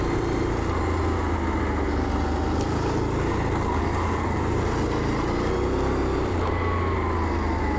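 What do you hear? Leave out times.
ATV engine running as the quad is ridden along a trail, its note stepping up and down a few times with the throttle.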